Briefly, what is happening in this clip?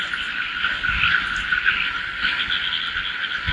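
Dense chorus of frogs calling steadily, with a few soft low thuds.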